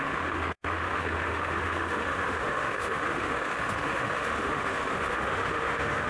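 Engine of an open safari vehicle running as it drives along a dirt track, a low, steady engine-and-road noise heard from inside the vehicle. The sound drops out for an instant about half a second in.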